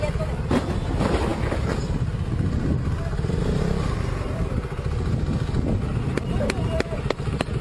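Motorcycle running through traffic, heard from a camera on the bike as a steady low rumble, with several sharp clicks near the end.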